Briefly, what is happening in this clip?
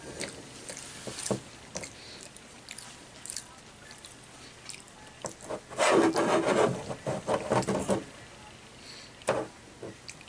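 Paper napkins rustling and crinkling as they are pulled from a napkin holder and pulled apart, in short scattered rustles.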